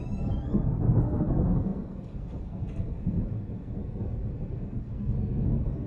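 Thunder rumbling low and long, swelling to its loudest about a half to one and a half seconds in and then rolling on more evenly.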